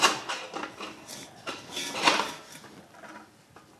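Stainless-steel Cobb grill and rotisserie parts clinking and knocking against each other as they are set in place, a quick run of metal clatters that dies away after about three seconds.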